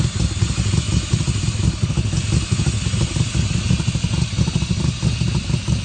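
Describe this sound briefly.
Roush 427R V8 in a Cobra replica cold-started on Holley fuel injection without touching the throttle, exhausting through side pipes.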